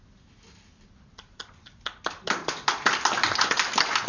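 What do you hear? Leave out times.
Audience applauding.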